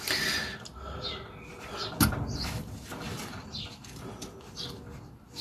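Knife blade shaving cuts from a green stick: faint scraping strokes of the edge through the wood, with one sharp click about halfway through.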